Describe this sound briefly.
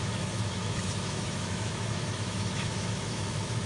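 Patties frying in hot coconut oil in a pan, under a loud, constant low mechanical hum with steady hiss.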